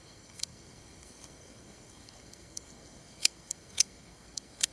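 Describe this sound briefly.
Knife carving a small wooden fork.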